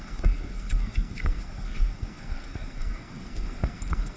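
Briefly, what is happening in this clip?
Hoofbeats of a ridden horse moving across grass, a steady run of irregular low thumps with wind buffeting the microphone.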